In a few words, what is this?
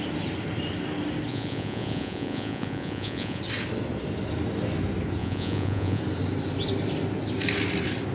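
street ambience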